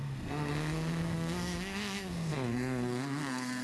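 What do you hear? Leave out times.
Off-road race cars' engines revving hard as the cars race past one after another. The engine note repeatedly rises and falls with throttle and gear changes.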